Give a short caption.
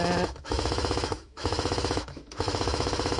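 AK-pattern airsoft rifle firing on full auto: a rapid, even rattle of shots in four short bursts with brief pauses.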